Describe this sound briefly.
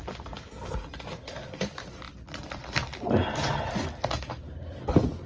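Polystyrene packing peanuts and a cardboard shipping box rustling and crinkling as items are lifted out.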